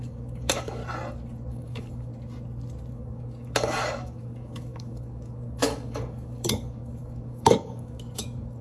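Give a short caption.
A serving spoon knocking and scraping against a saucepan as food is spooned and poured out onto a plate: several sharp clanks.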